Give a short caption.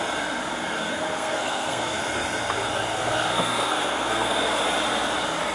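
Hand-held hair dryer running steadily, its air rushing over the opened sewing machine mechanism to blow out dust and lint during cleaning.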